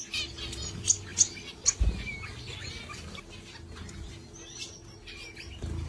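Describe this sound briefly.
Budgerigars chirping and chattering in many short rising and falling calls, with scattered sharp clicks.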